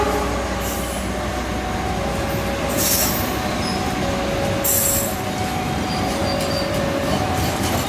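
Long-distance passenger train coaches rolling past, with steady wheel-on-rail noise and on-and-off squealing tones from the wheels. Two brief sharper noises come about two and a half and four and a half seconds in.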